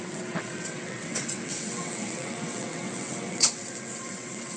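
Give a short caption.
Automatic tunnel car wash heard from inside the car: soft-cloth curtains and brushes slapping and scrubbing over the soapy car under spraying water, over the machinery's steady hum.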